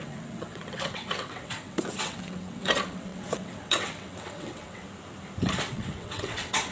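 Light clicks and knocks of the camera box and its small plastic accessories being handled and moved, scattered irregularly and coming closer together near the end, over a steady low hum.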